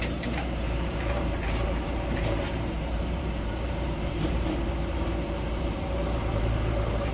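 Diesel farm tractor engines running steadily, one close by and one pulling a trolley away, with a constant low engine hum.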